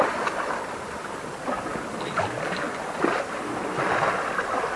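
Sea water lapping and sloshing against the foot of a rock cliff: a quiet, even wash with a few faint small splashes and knocks.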